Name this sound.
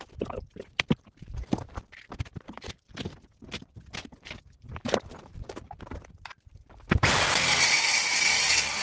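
nail gun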